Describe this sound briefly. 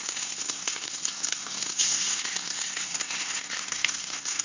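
Hot oil sizzling and crackling in a frying pan as a slice of bread fries in it, loudest just as the bread goes in.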